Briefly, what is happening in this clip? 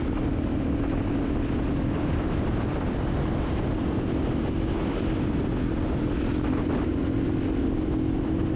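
KTM 500 EXC-F single-cylinder four-stroke dirt bike engine running under way on a trail ride. Its pitch rises and falls gently as the throttle opens and closes.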